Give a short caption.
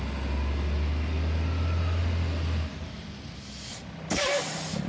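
Rear-loader garbage trucks at work: the diesel engine runs and revs up and back down while the packer cycles.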